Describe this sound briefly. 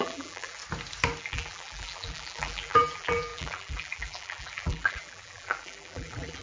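Chopped onion and leek sizzling in hot olive oil, with frequent small knocks and clicks as a wooden spoon stirs them and more vegetables are tipped in.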